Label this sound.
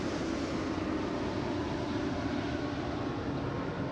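engine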